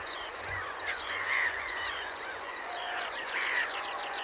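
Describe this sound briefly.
Outdoor bird chorus: many birds calling and chattering at once, with a few louder calls standing out now and then over a faint steady background hiss.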